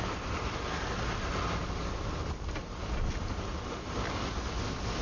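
Wind rumbling over the microphone, with steady road and vehicle noise from a moving truck.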